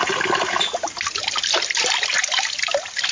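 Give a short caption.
Running water trickling and splashing.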